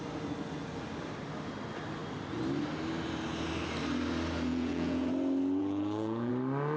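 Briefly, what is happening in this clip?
Mercedes-AMG A45 Edition 1's turbocharged four-cylinder through a custom aftermarket exhaust, revving and accelerating, its note rising through the gears.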